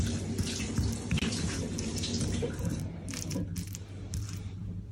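A metal fork mashing soft roasted garlic cloves on a wooden chopping board: faint squishing, with the tines clicking and scraping against the board and a sharper tap about a second in.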